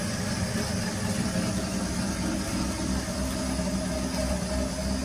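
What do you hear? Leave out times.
Steady hum and drone of a running motor-generator rig, a claimed magnetic generator with its rotor turning, holding an even pitch and level throughout.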